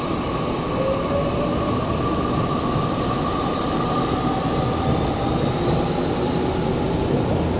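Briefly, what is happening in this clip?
Electric subway train pulling out of an underground platform. Steady rumble and rail noise.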